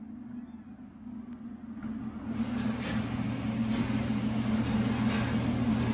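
Electric target carrier motor running steadily as it brings the paper target back down the shooting lane, a low hum growing steadily louder as it approaches.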